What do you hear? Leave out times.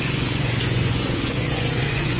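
A motor vehicle engine running at a steady idle close by.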